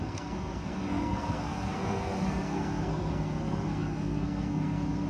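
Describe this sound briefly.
Automatic car wash tunnel running: a steady machine hum with a few held tones, from the spinning wash brushes and water spray, heard through the tunnel's glass viewing window.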